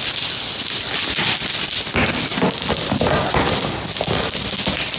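Pouring rain on a wet stone patio: a steady hiss thick with sharp drip ticks, and a single thump about two seconds in.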